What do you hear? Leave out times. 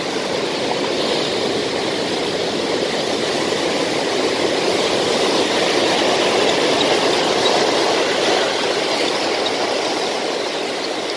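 Sea surf breaking and washing over a rocky beach: a continuous rushing that slowly swells and eases.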